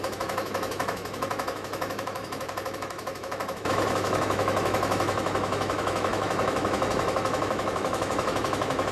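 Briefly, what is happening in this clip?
Film projector running.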